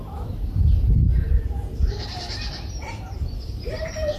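African penguins braying, their donkey-like calls heard over a low rumble that is loudest about a second in.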